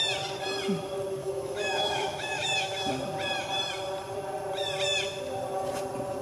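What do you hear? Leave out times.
Infant macaques giving short, high, squeaky calls, each rising and falling in pitch, in quick groups of two to four repeated several times.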